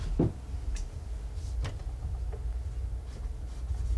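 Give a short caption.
Steady low room hum with scattered small clicks and knocks of things handled on a desk.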